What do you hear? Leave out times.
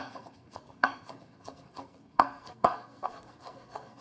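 Chef's knife chopping thin egg crepe into fine strips on a wooden cutting board.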